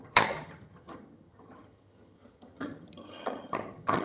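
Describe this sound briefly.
Pneumatic air ratchet on a rusted truck bumper bolt.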